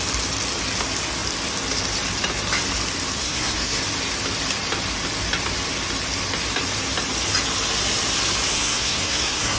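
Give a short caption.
Food frying in hot oil in a pan, a steady sizzle, with a few sharp clicks now and then.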